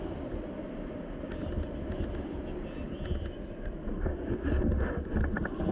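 Airflow buffeting the camera microphone in paraglider flight, a steady low rumble that turns louder and gustier in the last two seconds.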